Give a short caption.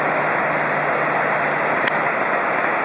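Steady rushing of shallow river rapids over rocks.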